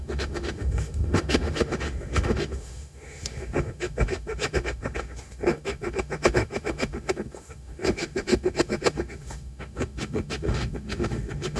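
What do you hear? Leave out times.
A coin scraping the silver coating off a scratch-off lottery ticket in runs of quick, rasping strokes, with brief pauses between runs.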